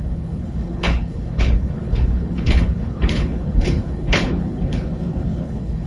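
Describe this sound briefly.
Stomping and pounding from the upstairs neighbours' apartment, heard through the ceiling.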